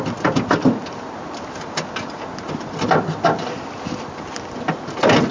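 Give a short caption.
Scattered clicks and knocks of metal fixings and tools being worked by hand inside a car's front wheel arch while the inner wing panel's fixings are undone.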